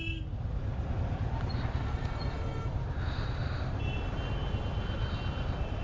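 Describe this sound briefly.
Vehicle horns honking in slow, crowded traffic over a steady low rumble of engines and road noise.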